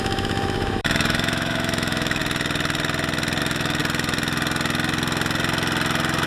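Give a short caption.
The single-cylinder diesel engine of a two-wheel walking tractor, running steadily under load as it hauls a loaded trailer through deep mud.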